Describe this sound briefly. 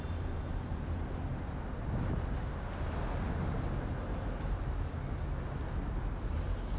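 Street traffic at a busy city intersection: cars, taxis and a city bus driving past, with a steady low engine hum under the noise of tyres and engines.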